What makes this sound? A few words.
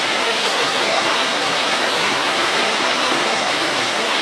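hiss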